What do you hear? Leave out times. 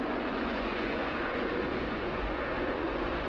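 Airbus A330 twin-jet landing: engine noise on short final building through touchdown, with a thin high whine.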